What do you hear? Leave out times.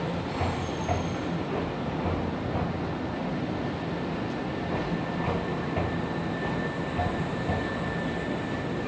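Nankai 7100-series electric train rolling along the platform as it pulls into the station: a steady rumble of wheels and running gear, with a thin, high steady tone above it and faint clicks from the wheels.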